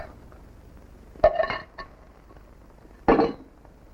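Metal spoon clinking in a tin cup as someone eats: a few sharp clinks with a short metallic ring, the loudest about one and a half seconds in and again just past three seconds.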